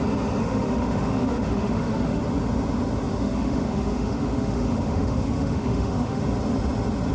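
Furnace draft inducer blower running steadily: an even low hum and rush of air. The unit is cycling through an ignition attempt whose gas valve does not open.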